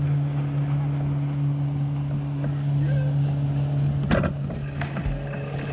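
A steady low engine drone runs throughout, and two sharp knocks come about four and four and a half seconds in.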